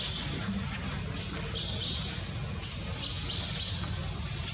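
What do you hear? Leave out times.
Forest birds chirping.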